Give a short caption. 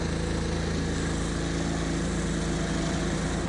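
Go-kart engine running on track.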